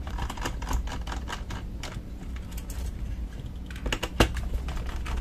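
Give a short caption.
Small screwdriver turning out the screws that hold a laptop's CPU cooling fan: two runs of quick, light clicks and ticks.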